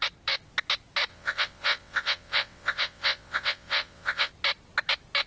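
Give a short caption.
Red-legged partridge calling.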